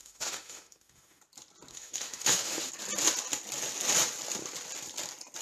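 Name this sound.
plastic bag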